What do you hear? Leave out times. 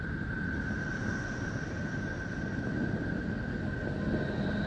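NASA sonification of Voyager 2's plasma and magnetic-field data from its Neptune flyby: a steady rushing noise that sounds like the ocean, with one held high tone over it.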